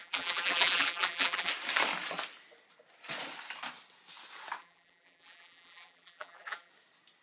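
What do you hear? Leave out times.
Cardboard box and packaging being handled and torn open: irregular rustling, scraping and tearing with scattered clicks.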